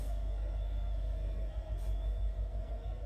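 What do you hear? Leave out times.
Norfolk Southern diesel locomotives running close by with a heavy, steady low rumble and a constant engine drone as the train creeps past.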